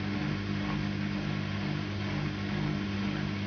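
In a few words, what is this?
washing machine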